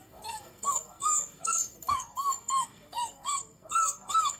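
Five-week-old puppy whimpering in a steady string of short high cries, about two or three a second, each rising and falling in pitch, louder near the end. The whimpers come as the puppy balks at going down stairs for the first time.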